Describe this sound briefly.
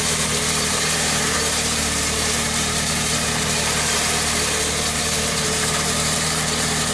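Engine and spreading machinery of a lime spreader working through an orchard, running at a steady drone with a constant hum.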